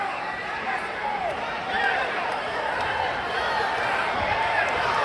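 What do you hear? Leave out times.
Fight crowd shouting and talking around a boxing-style ring during a bout, with scattered thumps.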